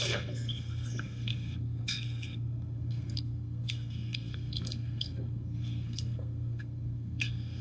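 Someone drinking from a thin plastic water bottle: gulping and swallowing clicks mixed with crinkling of the plastic, loudest just after the start. A steady low hum runs underneath.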